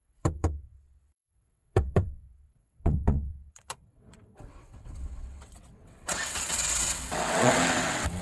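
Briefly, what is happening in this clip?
Cabin fittings of a 2022 Maruti Suzuki Alto K10 worked by hand: the sun visor and glovebox are snapped open and shut in a string of sharp clicks and thuds.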